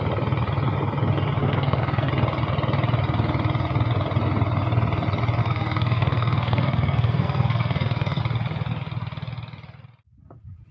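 A small engine running steadily with a low hum, fading out near the end.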